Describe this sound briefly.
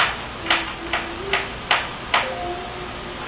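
Kitchen knife chopping green bell pepper on a plastic cutting board.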